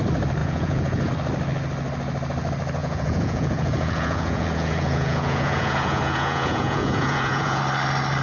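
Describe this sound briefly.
Robinson light helicopter running at takeoff power, a steady low rotor beat and engine hum as it lifts off, hovers and flies away low.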